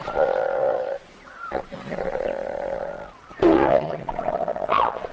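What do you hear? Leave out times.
Leopard snarling and growling in repeated harsh bursts with short pauses while attacking a monkey.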